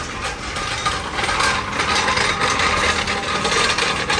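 Hand tools working on a car's wheel, with metal rubbing and ratcheting, as the car is jacked up to remove a punctured tyre. The scraping grows a little louder about one and a half seconds in.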